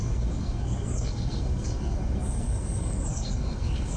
Soundscapes > Urban
Early morning along the Intracoastal Waterway. Distant bridge and neighborhood traffic. Birdsong, crickets. 6AM